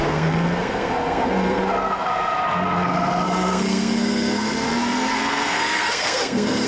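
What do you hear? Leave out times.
Nissan R32 Skyline's turbocharged RB20DET straight-six driven hard on track. The engine note climbs and falls, with sharp breaks at the gear changes.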